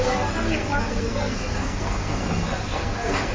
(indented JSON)
{
  "title": "Paris, Marché des Enfants Rouges, market ambience",
  "date": "2011-05-20 10:40:00",
  "description": "short walk around the roof-covered market",
  "latitude": "48.86",
  "longitude": "2.36",
  "timezone": "Europe/Paris"
}